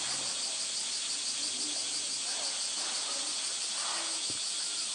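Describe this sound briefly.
A steady, high insect drone of summer insects.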